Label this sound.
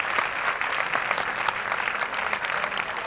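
applause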